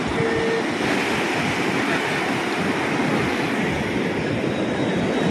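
Ocean surf breaking on a sandy beach: a steady rush of waves.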